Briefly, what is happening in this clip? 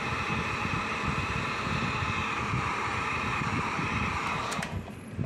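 Wagner heat gun running, its fan blowing steadily while it shrinks heat-shrink tubing over a soldered wire splice.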